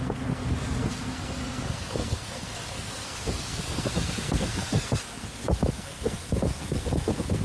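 Car driving on a wet road in rain, heard from inside: a steady rush of tyre and road noise, with a low hum early on. From about halfway in, irregular taps grow frequent, like raindrops striking the car.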